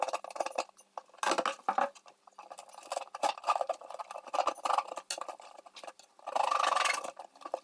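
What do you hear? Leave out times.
Packing tape and cardboard being torn by hand as a taped cardboard parcel is opened.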